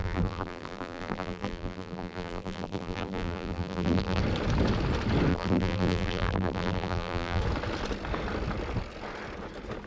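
Mountain bike descending a loose rocky trail: tyres crunching and skittering over stones, with the bike rattling over the bumps and wind buffeting the microphone. It eases off and gets quieter in the last couple of seconds.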